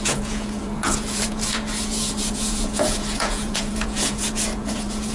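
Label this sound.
towel wiping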